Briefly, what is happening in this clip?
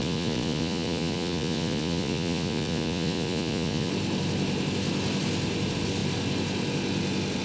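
A machine running steadily, a constant hum with several fixed tones.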